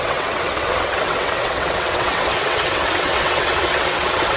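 Small mountain stream running over rock ledges and a little cascade, a steady rushing of water.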